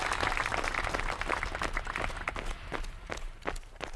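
Quick, irregular running footsteps that grow steadily fainter as they fade out.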